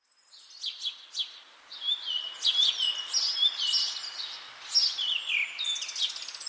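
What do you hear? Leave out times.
Several songbirds singing and calling at once, a dense chorus of quick trills and chirps, some holding short steady notes.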